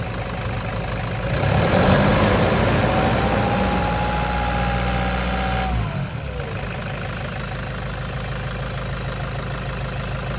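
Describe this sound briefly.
2011 Toyota Hilux's 3.0 L four-cylinder turbo-diesel (1KD-FTV D-4D) running.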